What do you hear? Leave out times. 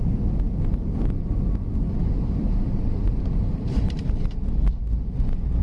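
Cabin noise inside an Airbus A320: a steady low rumble of engines and airflow.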